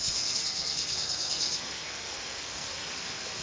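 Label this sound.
bird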